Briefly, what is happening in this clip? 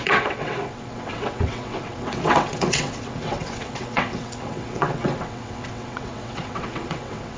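Wiring harness and its plastic connectors being handled and set down on a wooden workbench: a string of sharp clicks and knocks.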